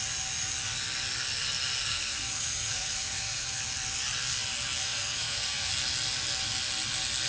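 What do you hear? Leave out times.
Electric toothbrush buzzing steadily while brushing teeth, the sound muffled by the mouth.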